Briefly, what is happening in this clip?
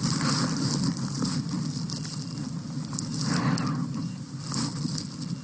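Crackling rustle of a shirt sleeve and arm rubbing close against a wired headset microphone.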